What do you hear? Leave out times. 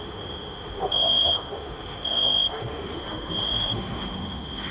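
A steady high-pitched tone that swells and fades irregularly, over a faint low murmur.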